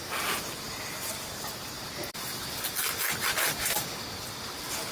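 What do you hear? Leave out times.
A small curved knife chopping a bundle of green leaves against a wooden block.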